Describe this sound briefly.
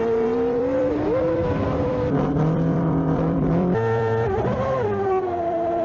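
High-revving racing engines revving and accelerating, their pitch rising and falling repeatedly.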